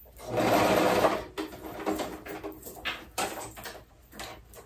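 Sewing machine running in one short burst of stitching about half a second in, followed by small clicks and rustles of fabric being handled.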